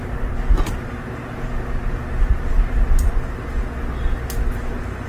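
Steady low rumble and hum of workshop room noise, with a few faint light clicks. Near the end comes one loud sharp clatter as a hand handles the tools on the bench.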